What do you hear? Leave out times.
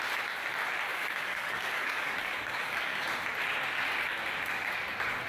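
A roomful of students applauding.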